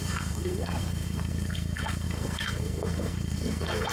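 Lake water dripping and trickling with small splashes against the side of a boat as a hand holds a fish in the water, ending in a bigger splash.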